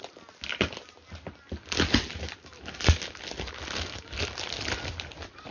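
Plastic courier mailer bag being crinkled and torn open, a run of irregular crackling rustles with a sharper, louder crackle about two and a half seconds in.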